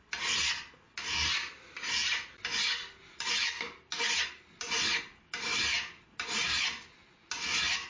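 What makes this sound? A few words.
hand file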